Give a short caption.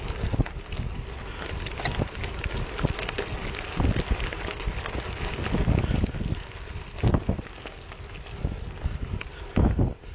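Wind rushing over the microphone of a handlebar-mounted camera on a moving bicycle, with the tyres crunching over a gravel road and short knocks and rattles from the bike on the bumps.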